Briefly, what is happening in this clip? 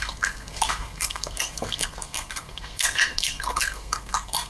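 Mouth chewing a wad of Hubba Bubba bubble gum.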